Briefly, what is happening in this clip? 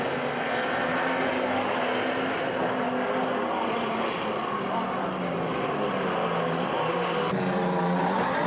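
Several old banger car engines revving together, their pitches rising and falling over one another as the cars drive and ram about the track.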